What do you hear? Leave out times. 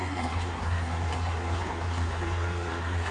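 Bulldozer's diesel engine running steadily with a low drone while it pushes stone, with metallic clanking and rattling over it.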